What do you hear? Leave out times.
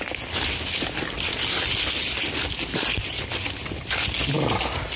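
Dry fallen leaves and track ballast crunching and crackling underfoot, a steady run of crackles as someone walks along a leaf-covered railway track.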